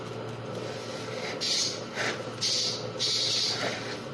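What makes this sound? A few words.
food preparation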